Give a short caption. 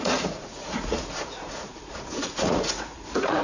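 Rustling and a few knocks of things being handled on wooden shelves.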